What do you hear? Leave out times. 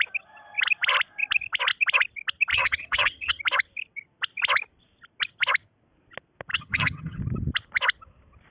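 Quail calling: runs of short, sharp chirping notes repeated over and over.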